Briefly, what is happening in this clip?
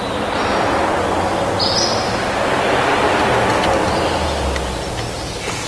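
Streamside ambience: birds singing in short high calls over a steady background hiss.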